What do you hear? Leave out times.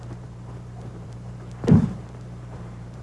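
Light clinks and knocks as a drinking glass is handled at a wooden bar cabinet.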